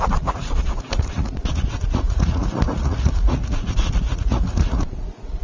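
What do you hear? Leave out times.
Pen scratching across paper while a signature is written.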